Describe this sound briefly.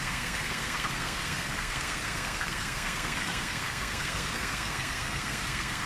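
Heavy torrent of white water rushing and churning down a rocky channel, a steady hiss-like rush.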